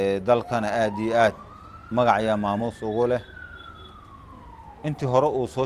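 A siren wailing faintly in the background under a man's speech, sliding slowly up in pitch and then back down over about four seconds.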